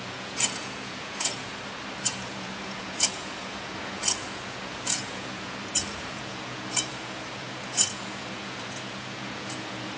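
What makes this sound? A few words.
metal clink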